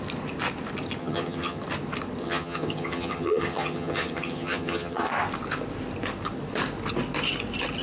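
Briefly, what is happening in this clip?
Close-miked chewing of a mouthful of kimbap and kimchi: wet mouth smacks and many small scattered clicks, with a few louder smacks now and then.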